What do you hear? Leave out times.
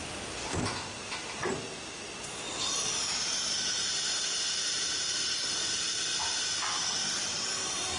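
CNC router spindle running with its bit cutting wood.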